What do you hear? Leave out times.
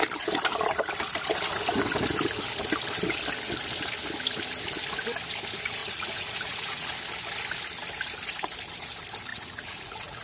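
Engine coolant pouring out around the water pump of a Honda J32 V6 as the pump is unbolted.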